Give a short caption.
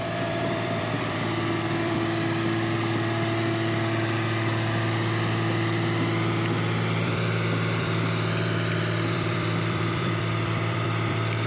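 A large engine running steadily under load, its low drone holding even.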